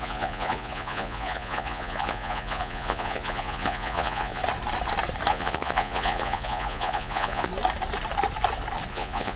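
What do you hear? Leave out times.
Clip-clop of many shod horse hooves on a wet road as a mounted troop passes.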